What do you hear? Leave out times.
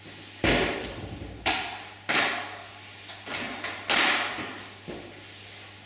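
A series of about six sharp knocks or bangs at irregular intervals, each ringing on briefly in the room.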